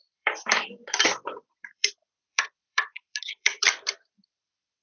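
Steel hand tools clinking and knocking against a bench vice and workbench: a string of sharp, irregular clinks over about four seconds.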